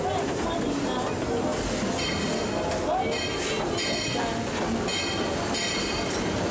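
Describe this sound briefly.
Steady running noise of a narrow-gauge steam train's open passenger car rolling along the track.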